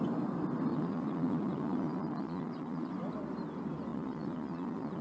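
Soundtrack of a La Palma volcano live-feed video playing back: a steady low rumbling noise with faint high chirps above it. It cuts off suddenly near the end when the video is paused.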